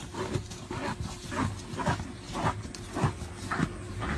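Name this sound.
animal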